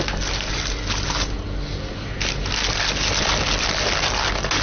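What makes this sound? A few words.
paper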